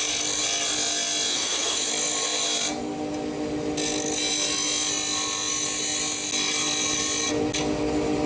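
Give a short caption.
Bench grinder wheel grinding and rounding off the cut end of a steel threaded rod: a steady hiss of stone on metal over the grinder motor's hum.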